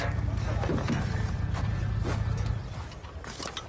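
A few scattered knocks and clicks of dirt bikes and their tie-down straps being handled in a pickup bed, over a low rumble that drops away about three seconds in.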